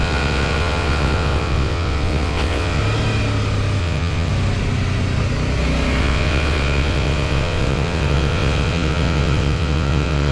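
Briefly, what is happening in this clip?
Suzuki V-Strom 650 XT's 645 cc V-twin engine running under way, its pitch rising and falling gently with the throttle, over a steady rushing noise.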